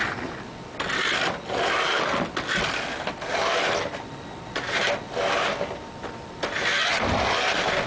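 Irregular bursts of rubbing and scuffing right at the microphone, each lasting about half a second to a second, with a few sharp clicks near the end.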